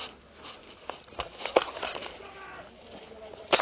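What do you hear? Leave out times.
Irregular crunches, clicks and rustling of clothing and gear close to the microphone as a player walks over dry dirt.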